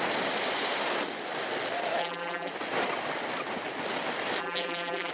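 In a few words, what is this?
wind and water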